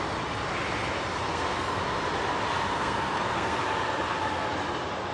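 Steady rushing engine noise with a faint tone slowly falling in pitch, easing off a little near the end.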